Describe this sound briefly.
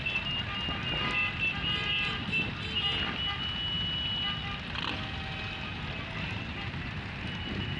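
A large pack of motorcycles idling together in a steady low rumble.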